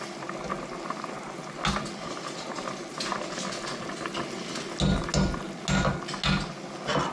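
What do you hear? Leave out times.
Chicken stew bubbling in a stockpot while a metal spoon stirs it, with sharp clinks of the spoon against the pot.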